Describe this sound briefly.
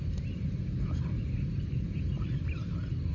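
Outdoor ambience: a steady low rumble, with faint bird chirps here and there.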